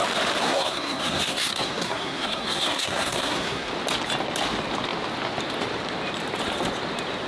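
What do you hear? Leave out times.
Hands working over freshly dug ginger rhizomes, pulling off roots and soil: scattered crackling and rustling over a steady background hiss.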